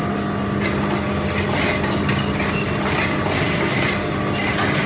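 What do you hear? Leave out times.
Brother industrial sewing machine stitching in short runs over a steady motor hum.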